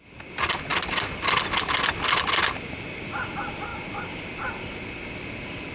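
Campfire crackling in a quick, irregular run of sharp snaps for about two seconds, which stop abruptly. Then a faint, steady high drone of night insects with a few short chirping calls.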